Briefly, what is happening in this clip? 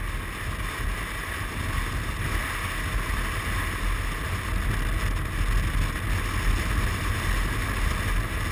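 Steady rush of wind buffeting the microphone of a moving Suzuki Burgman 400 maxi-scooter, with the scooter's engine and tyre noise underneath.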